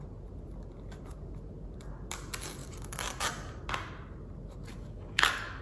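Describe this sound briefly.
Small crinkles, snaps and tearing of thin plastic wrap being picked and peeled off a miniature toy item from a Mini Brands capsule, with light clicks of the plastic capsule pieces.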